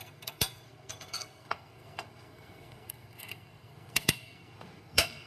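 A few scattered sharp clicks and light clinks of metal kitchen utensils, with a pair of clicks about four seconds in as a spoon is lifted from a steel utensil holder.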